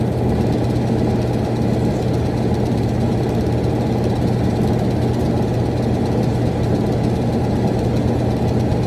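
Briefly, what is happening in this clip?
Miller E2 furnace running, a steady low hum that does not change.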